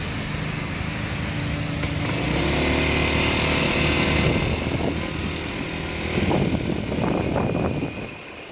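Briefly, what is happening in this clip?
Riding on a motorbike taxi: the motorbike's engine runs under heavy wind rush on the microphone.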